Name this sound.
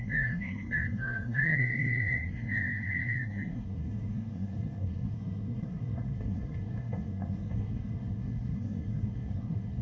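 whistling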